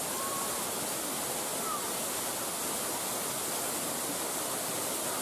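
Waterfall pouring over rock: a steady, even rush of falling water that does not change.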